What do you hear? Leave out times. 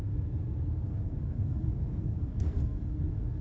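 Car being driven at a steady speed: a continuous low rumble of engine and tyre noise, with a faint steady hum and a few faint clicks.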